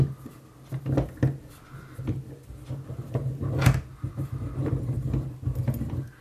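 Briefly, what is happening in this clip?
A steel sash clamp's screw being unwound on a spring-piston air rifle, letting the compressed mainspring push the trigger block back out of the cylinder: irregular clicks, knocks and scrapes of metal parts shifting.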